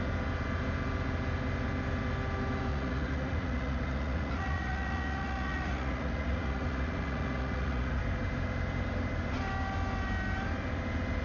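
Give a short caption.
A vehicle engine running steadily.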